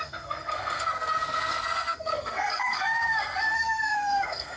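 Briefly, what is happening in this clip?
Gamefowl roosters crowing.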